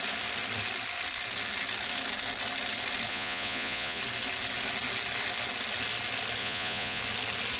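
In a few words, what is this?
power tools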